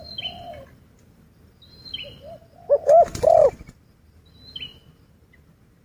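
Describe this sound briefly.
Spotted doves cooing.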